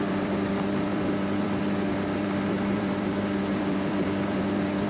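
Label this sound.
outboard motor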